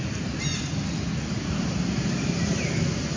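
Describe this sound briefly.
Steady outdoor background rumble, with a few short, high chirps from small birds or a baby monkey scattered through it.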